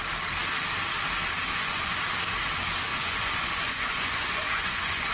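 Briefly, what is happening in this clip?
Minced beef sizzling steadily as it browns in olive oil in a frying pan, with a few light scrapes and taps of the utensil as it is stirred and the lumps are broken up.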